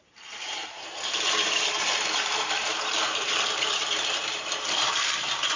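A pack of nine Cars Micro Drifters ball-bearing toy cars rattling down a long plastic track ramp together: a dense, steady clatter of tiny clicks that builds up over the first second.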